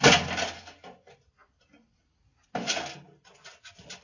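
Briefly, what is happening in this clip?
Metal wire-mesh cage trap clanking and rattling with a trapped mouse inside.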